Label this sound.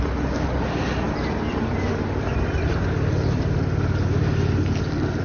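pool pump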